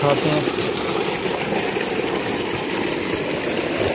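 Solar-powered tube well's electric motor and centrifugal pump running at a steady, even level.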